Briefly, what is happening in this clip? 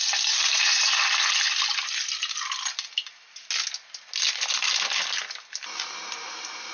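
Short rustles and knocks of a boxed meal kit being handled and unpacked.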